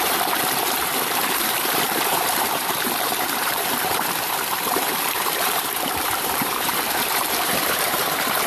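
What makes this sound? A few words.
stream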